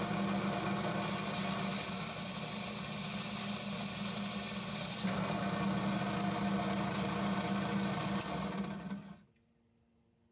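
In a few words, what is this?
electric saw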